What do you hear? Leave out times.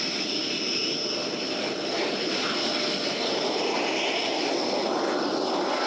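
Tornado GR4 twin RB199 jet engines running on the ground, a loud steady turbine whine with high tones over a rushing noise.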